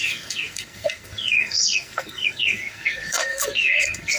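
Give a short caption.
Birds calling over and over with short, high, downward-sliding chirps. Metal bowls and pots knock a few times as they are set down on the ground.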